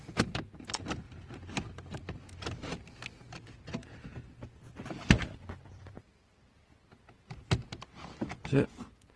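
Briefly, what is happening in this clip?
Hands fumbling with the seat's airbag wiring plug and loom under a car seat: a run of small plastic clicks, taps and rustles.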